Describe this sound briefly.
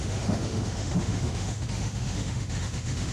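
Engine of a hoodless classic pickup truck idling steadily.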